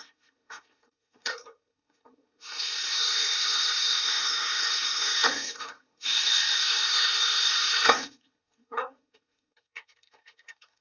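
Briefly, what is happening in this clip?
Electric bench scroll saw running in several stretches that start and stop abruptly, with short handling clicks in the quiet gaps between.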